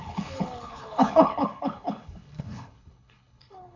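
A boy crying: high whimpering cries that fall in pitch, then a run of quick sobs about a second in, fading toward the end. It is overwhelmed, happy crying at receiving a gift.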